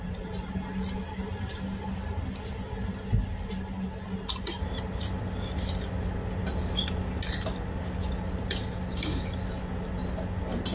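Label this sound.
cutlery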